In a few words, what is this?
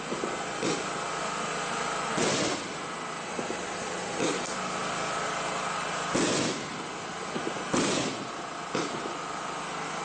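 fireworks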